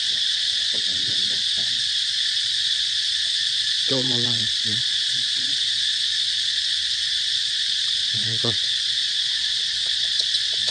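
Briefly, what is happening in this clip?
Steady, high-pitched drone of insects in the trees, running unbroken and louder than anything else.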